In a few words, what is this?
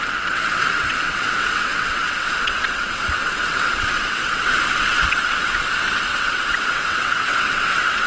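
whitewater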